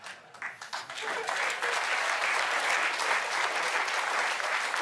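Audience applauding: a few scattered claps at first, swelling into steady applause about a second in.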